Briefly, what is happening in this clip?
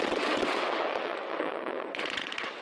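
Aerial firework shells bursting in a steady series.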